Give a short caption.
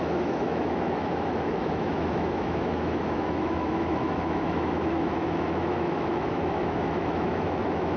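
Tobu 9000 series electric commuter train pulling out of an underground station.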